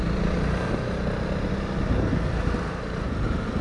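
Honda CRF300L's single-cylinder four-stroke engine running as the bike is ridden, in a steady, loud, rough wash of sound. A steady engine tone fades in the first couple of seconds.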